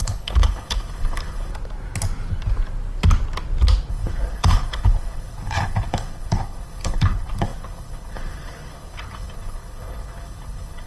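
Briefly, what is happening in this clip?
Computer keyboard keys tapped one at a time at irregular intervals, as Blender shortcut keys are pressed during modelling.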